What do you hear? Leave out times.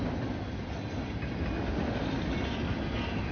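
Freight cars of a passing train rolling by.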